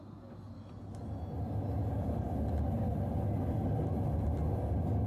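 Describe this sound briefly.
ED9E electric multiple unit pulling away from a station, heard from inside the passenger car.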